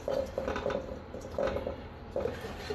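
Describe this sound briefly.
Stainless steel mixing bowl clanking and rattling on a gas stove's grate as biscuit dough is scraped out of it by hand.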